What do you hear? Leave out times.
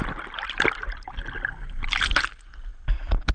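Seawater splashing and gurgling around a pole-mounted action camera as it is plunged into the sea and lifted out, with a muffled underwater rush.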